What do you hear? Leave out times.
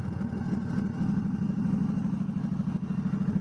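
Motorcycle engine running steadily at low speed, a rapid even pulsing drone.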